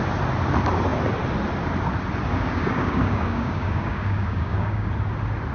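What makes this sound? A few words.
traffic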